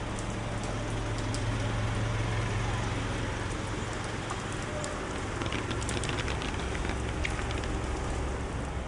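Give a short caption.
Steady rain falling on city streets and surfaces.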